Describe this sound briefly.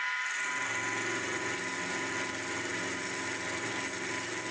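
Sieg SX2P mini-mill running.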